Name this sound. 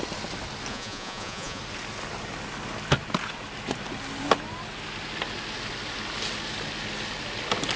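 car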